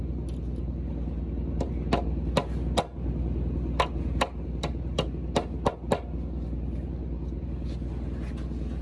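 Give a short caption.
Claw hammer striking the steel hold-fast rods and their fixings on a timber door frame: a string of sharp, ringing blows in irregular bunches, over a steady low hum.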